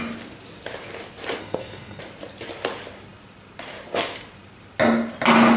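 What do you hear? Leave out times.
Crepe paper and a stiff drawing-paper cone rustling and crinkling as they are handled, in irregular short bursts with light knocks.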